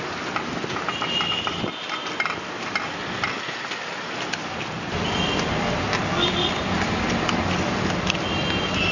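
Pav bhaji being mashed and stirred on a flat tawa with a metal masher: repeated scraping and tapping of metal on the griddle, over street noise with voices. The background gets louder and deeper about halfway through.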